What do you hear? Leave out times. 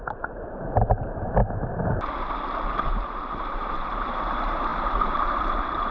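Steady rushing outdoor noise of wind and running water on an action-camera microphone.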